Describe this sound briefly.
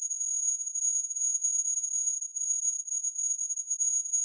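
A pure 6686 Hz sine-wave test tone, a single steady high-pitched whistle held at constant level, used to check speakers or headphones.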